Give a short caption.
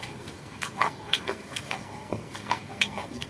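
Close eating sounds of a person eating water-soaked fermented rice with fried potato by hand: quiet chewing with many small wet mouth clicks and smacks.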